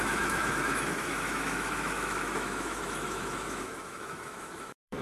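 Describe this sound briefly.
Isuzu truck's diesel engine running as the truck pulls past and moves away, slowly fading.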